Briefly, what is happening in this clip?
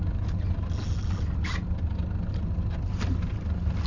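Boat outboard motor running steadily at low trolling speed, a continuous low rumble. A few short clicks and brief hisses come and go over it.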